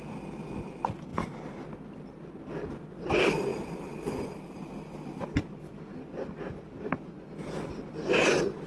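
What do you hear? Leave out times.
Rowenta 2500 W steam iron being worked over clothes on an ironing board.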